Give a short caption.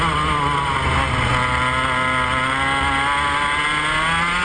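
IAME X30 125cc two-stroke kart engine at racing speed, heard close up from onboard. Its pitch climbs steadily along each straight and falls sharply off the throttle into the corners, several times over.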